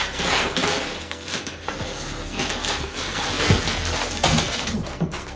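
Plastic bag and snack packaging rustling and crinkling as someone rummages through it, with a few short knocks of things being handled.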